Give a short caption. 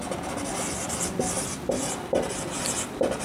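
A marker writing on a whiteboard: faint strokes with a few light, sharp taps of the tip against the board.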